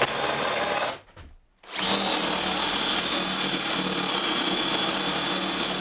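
Cordless drill spinning a 25 mm Forstner bit, boring a recess partway through the board, with chips flying. Two spells of steady motor whine and cutting, broken by a short pause about a second in.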